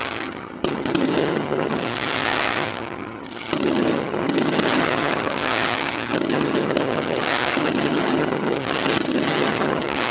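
Fireworks salute: shells going off with sharp bangs, each followed by a wave of dense crackling from the bursting white stars, the waves overlapping about every second or two.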